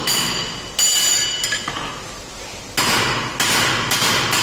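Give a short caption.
Blacksmith's hand hammer striking hot steel on an anvil.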